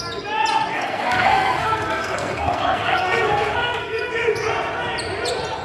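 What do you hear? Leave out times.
Basketball bouncing on a hardwood gym floor during play, with players' and spectators' voices echoing in the hall.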